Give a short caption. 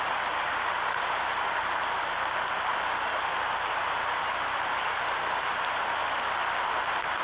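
Steady hiss of rain falling on the nest and the camera, with three sharp ticks.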